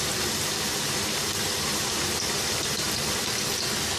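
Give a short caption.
French fries deep-frying in hot oil: a steady sizzle with scattered small pops and crackles.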